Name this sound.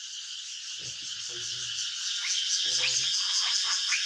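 insects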